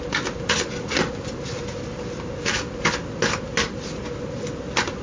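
A tarot deck being overhand-shuffled by hand: a series of short, irregular slaps as packets of cards drop onto the pile, with a pause of about a second and a half in the middle.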